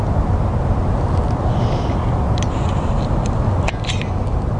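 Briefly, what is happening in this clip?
A steady low outdoor rumble runs throughout, with a few faint sharp clicks of small pet nail clippers snipping a rabbit's nails.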